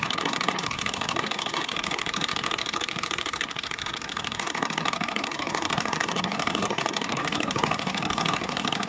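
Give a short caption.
A motor or engine running steadily with a constant low hum, its upper tones wavering a little at times.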